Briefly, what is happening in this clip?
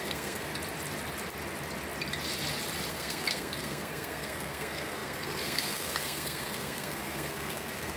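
Small battered shrimp deep-frying in hot oil in a wok.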